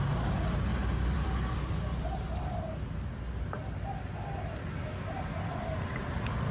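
A dove cooing in short repeated phrases, about one every second or so, over a low steady background hum, with a single sharp click about three and a half seconds in.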